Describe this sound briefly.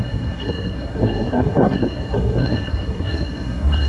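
MBTA commuter rail train arriving at the platform, locomotive first.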